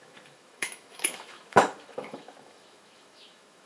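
Steel parts clinking and knocking on a workbench as a U-650 tractor's hydraulic distributor spool is set down among tools: four sharp metallic knocks within about a second and a half, the third the loudest, some with a brief ring.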